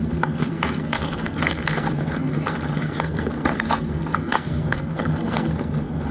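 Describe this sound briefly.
Paper backing being peeled off a clear plastic blister pack of nuts, bolts and washers: the plastic crinkles and crackles, with scattered sharp clicks throughout.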